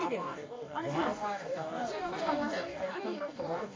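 Several people talking at once, their voices overlapping in a steady chatter.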